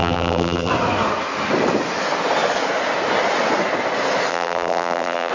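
Via Rail corridor passenger train passing at speed: the diesel locomotive's engine tone falls away as it goes by about a second in, then the coaches rush past with a steady wind-like noise and clickety-clack of wheels over the rails.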